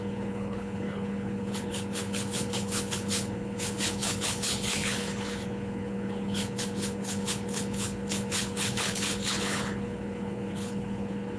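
Kitchen knife slicing an onion, in three runs of quick strokes, several a second, over a faint steady hum.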